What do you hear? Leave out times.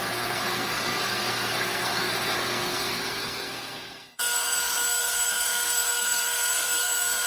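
Shop vacuum switched on and running steadily.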